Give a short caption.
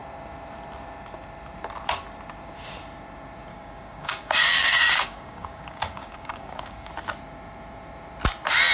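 Canon Prima Junior S Macro compact 35 mm film camera being operated: scattered plastic clicks as the film is put in and the camera is handled.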